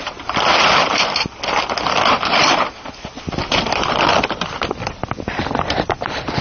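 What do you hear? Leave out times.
Rustling and scraping of fabric and gear handled right against the microphone. It comes in irregular bursts.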